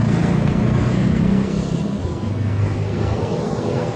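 A motor vehicle engine running nearby: a low, steady rumble that eases off a little about halfway through.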